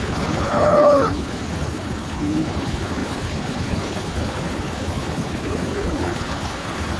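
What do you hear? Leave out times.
A sea lion calling.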